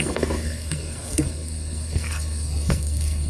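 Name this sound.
boat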